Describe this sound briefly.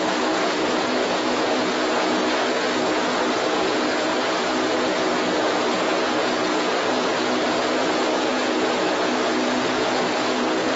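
MWFly four-cylinder boxer aircraft engine running on a test stand: a loud, steady drone with an even engine hum that holds a constant speed.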